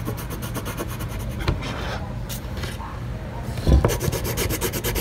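Pencil scratching on paper, shading in a small shape. The scratching is faint and turns into a quicker run of back-and-forth strokes, several a second, about four seconds in.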